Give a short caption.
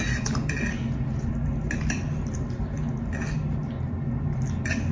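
A metal fork clinking and scraping against a plate as food is scooped up, with a scatter of short wet mouth and chewing sounds, over a steady low hum.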